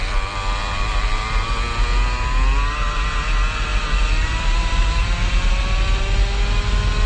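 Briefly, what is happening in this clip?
125cc KF two-stroke kart engine under hard acceleration.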